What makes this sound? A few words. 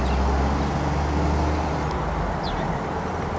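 vehicle engine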